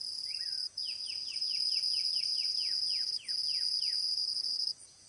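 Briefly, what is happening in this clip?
Dawn chorus in woodland.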